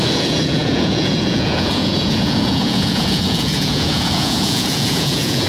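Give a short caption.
Freight cars of a passing mixed manifest train rolling by at speed: steel wheels clack over the rail joints, with a steady high wheel squeal above the rolling noise.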